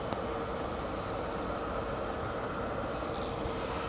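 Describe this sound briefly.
Steady air-conditioning blower noise inside a parked car's cabin.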